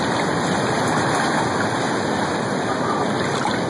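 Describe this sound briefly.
Shallow water lapping and rippling, a steady rushing noise with a few small splashes.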